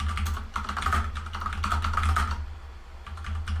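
Typing on a computer keyboard: a quick run of key clicks that thins out in the second half.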